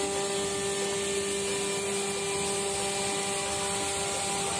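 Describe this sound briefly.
Steady drone of factory machinery running, a hum made of several held tones.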